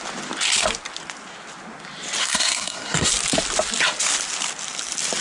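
Footsteps crunching through dry leaf litter and twigs: uneven steps, one loud cluster about half a second in and a busier run of steps in the middle.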